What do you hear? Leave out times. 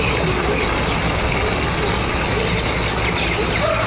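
Many short, high bird chirps throughout.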